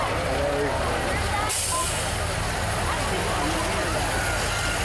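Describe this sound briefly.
Diesel engine of a semi-tractor pulling a weighted sled under heavy load, a steady deep drone.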